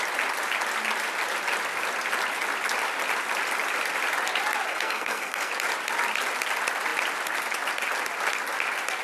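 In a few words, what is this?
applause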